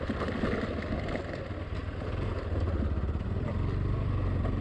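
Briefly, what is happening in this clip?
Motorcycle engine running while the bike rides a rough dirt and gravel track.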